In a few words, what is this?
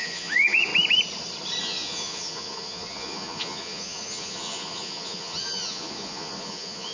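thrush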